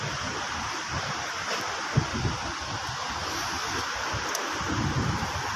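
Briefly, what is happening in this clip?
Steady wash of sea water at the shoreline.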